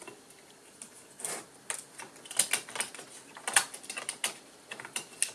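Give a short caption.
Irregular small clicks and taps of fingers handling a replacement cooling fan and the plastic and metal parts inside an open laptop chassis.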